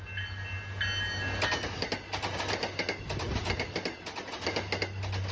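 MBTA commuter rail train passing close by, its bilevel coaches' wheels clicking rapidly over the track over a steady low hum. A few short high-pitched tones sound in the first second and a half.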